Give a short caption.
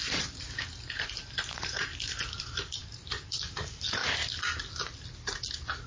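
A six-week-old puppy chewing and crunching a raw bone-in chicken wing that has been crushed with a mallet.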